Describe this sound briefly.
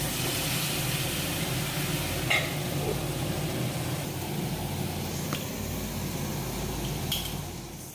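Spiny gourd pieces cooking in an iron kadai: a steady sizzling hiss over a low hum.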